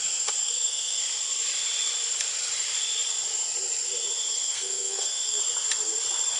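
Insects droning steadily in the forest canopy, a constant high-pitched whine with a second, fainter tone below it, and a few faint ticks.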